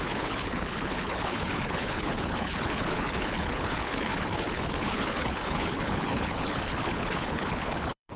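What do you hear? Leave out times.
Loud, steady rush and rumble of a train running at speed, as the 12834 Howrah–Ahmedabad SF Express passes on the next track.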